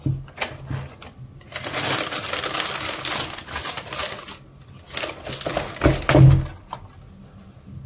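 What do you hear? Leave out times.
Shoebox packaging being handled and unwrapped.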